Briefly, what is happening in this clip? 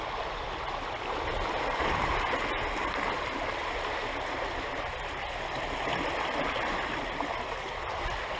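Water rushing and gurgling along the hull of a catamaran under sail, a steady churning wash.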